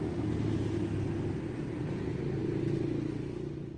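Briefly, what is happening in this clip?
Street traffic with a motor vehicle engine running steadily close by.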